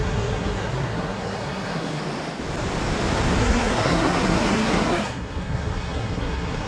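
Steady rushing noise of river water and falls below the trail, mixed with low wind rumble on the microphone; it swells in the middle and drops back about five seconds in.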